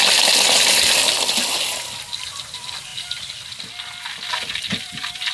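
Pieces of boiled chicken frying in a pan: a loud sizzle that dies down about one and a half seconds in to a quieter sizzle with scattered crackles.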